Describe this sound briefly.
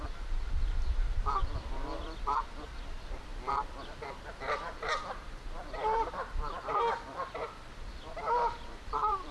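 Agitated Canada geese honking over and over in short calls, at times in quick runs of several.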